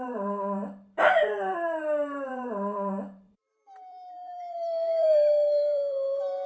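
Small dogs howling. Two falling howls about two seconds apart each end in a rough, low break. After a short pause comes one long, steady howl with fainter howls gliding over it.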